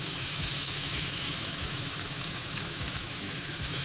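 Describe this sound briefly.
Chicken thigh pieces sizzling steadily in a hot nonstick frying pan, frying in their own fat with no added oil. A couple of light clicks come from chopsticks against the pan as pieces are set in and moved.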